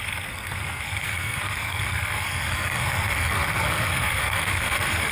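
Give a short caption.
Wind rushing over the microphone of an action camera under an open parachute canopy: a steady rushing noise that swells and eases.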